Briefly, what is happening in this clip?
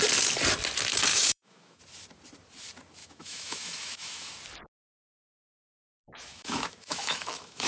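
Hands squeezing and stretching slime.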